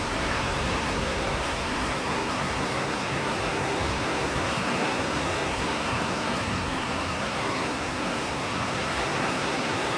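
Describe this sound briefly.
Heavy rain pouring steadily: a dense, even hiss of rain on a road and roadside.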